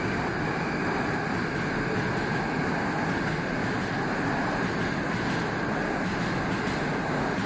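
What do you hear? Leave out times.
Moscow Metro train pulling out of the station and running past the platform: a loud, steady rumble of wheels and motors.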